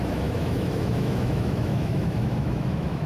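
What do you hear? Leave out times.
Dense road traffic passing close by, mostly motor scooters and motorcycles with some cars: a steady mix of small engines and tyre noise.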